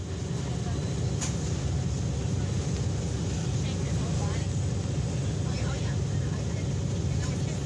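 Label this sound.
ride vehicle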